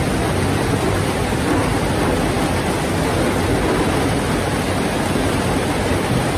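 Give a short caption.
Heavy rain falling in a steady, dense hiss.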